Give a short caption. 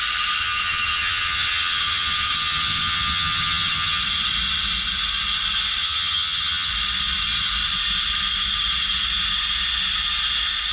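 Zip-line trolley's pulley wheels running fast along the steel cable: a loud, steady whine with several high tones.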